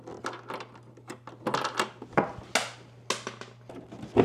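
Irregular clicks, knocks and scraping rustles as a mini-split indoor unit and its copper refrigerant lines are handled, over a faint steady low hum.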